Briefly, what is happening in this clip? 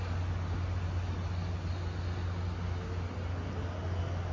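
Tri-Rail diesel locomotive idling: a steady low hum with engine noise, with road traffic noise around it.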